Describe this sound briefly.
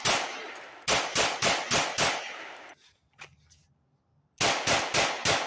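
A 9mm semi-automatic pistol fired: two single shots.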